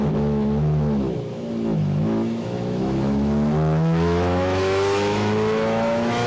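Turbocharged Toyota BEAMS engine in an S14 accelerating under load: the revs climb, fall and pick up again about one and a half seconds in, then rise steadily for about four seconds and drop sharply at a gear change at the very end. A rising hiss joins the engine note in the last couple of seconds of the climb.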